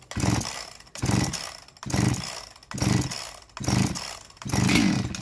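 Husqvarna 372XP two-stroke chainsaw's recoil starter pulled hard six times, about once a second, each pull whirring the engine over without it starting. The saw is a freshly rebuilt big-bore engine on its first start, its cylinder still wet with pre-lube oil.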